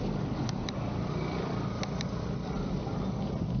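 Wind rushing over the microphone and bicycle tyres rolling on a concrete road while coasting downhill. There are a few short, sharp clicks: two close together about two-thirds of a second in, and two more about two seconds in.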